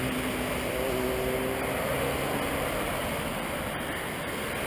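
Road traffic going by: a vehicle's engine hum that fades out over the first couple of seconds, leaving a steady rush of traffic noise.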